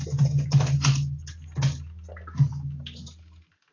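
Computer keyboard typing, a quick run of irregular key clicks over a steady low hum. It cuts off suddenly a little before the end.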